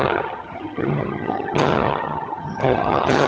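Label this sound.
thud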